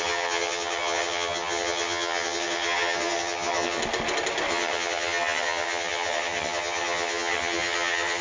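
REMCO Tiger Cat toy jeep's motor and gears running at its slow speed as it drives along, a steady, fast mechanical whirr.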